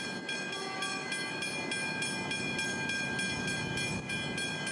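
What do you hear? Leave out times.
Railway level crossing warning bells ringing continuously in fast, even strokes while the boom gates are down, over a low rumble that fades and returns.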